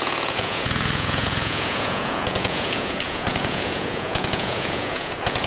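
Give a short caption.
Many machine guns firing downrange at once: a continuous overlapping barrage of rapid fire with louder single shots standing out.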